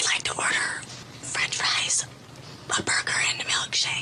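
A person whispering in three short phrases.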